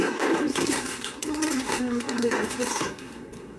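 Metal scissors snipping at a plastic bag, with sharp clicks in the first half second and crinkling plastic. A child's wordless voice sounds briefly in the middle.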